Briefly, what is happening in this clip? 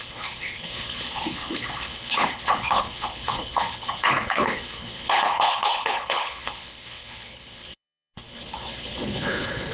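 Wooden spatula scraping and knocking against a nonstick frying pan as scrambled egg is stirred through melting butter, over a steady sizzle.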